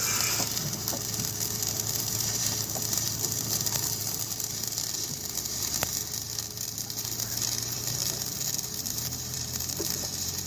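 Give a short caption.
Stick (SMAW) welding arc burning on a 6013 electrode at about 150 amps.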